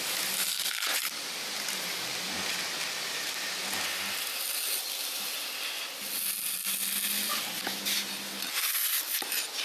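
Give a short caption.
A steel meat cleaver slicing through a crisp green apple on a wooden chopping block: a series of separate crunchy cuts.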